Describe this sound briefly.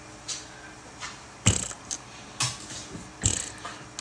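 A series of about ten short, sharp clicks and knocks at irregular intervals.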